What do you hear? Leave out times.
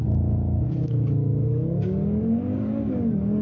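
Car engine running while driving.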